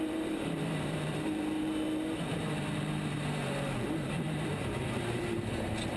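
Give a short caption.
Porsche 911 race car's flat-six engine heard from inside the cockpit at racing speed, revving up through the gears and dropping in pitch on each shift and under braking for the corners.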